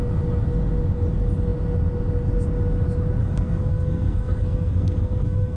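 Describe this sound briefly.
Cabin noise inside an Airbus A320 on approach with flaps extended: a steady low rumble of engines and airflow, with a constant tone held over it.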